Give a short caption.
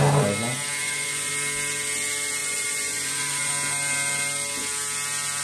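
Small DC motor of a homemade miniature table saw running free, spinning its little circular blade with a steady mechanical hum.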